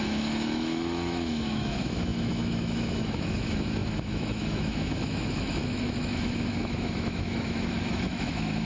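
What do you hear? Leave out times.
ATV engine running as it rides over sand, its pitch rising and falling with the throttle.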